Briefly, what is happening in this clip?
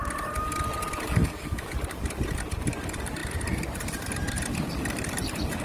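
Folding bike rolling along a concrete lane: a low rumble of tyres and wind, with the rear freewheel ticking rapidly as it coasts.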